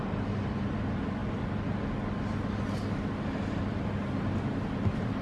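A steady low rumble of background noise, with a light knock at the start as a phone is set down on a wooden floor, and a single thud about four and a half seconds in.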